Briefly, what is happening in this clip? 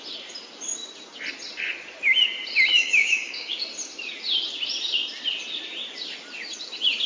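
Birds singing.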